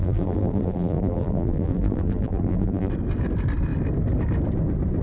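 Loud, steady wind buffeting the microphone on a small boat at sea, a dense low rumble throughout.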